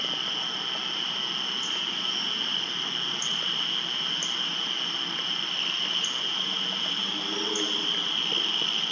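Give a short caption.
Steady, high-pitched trilling of insects.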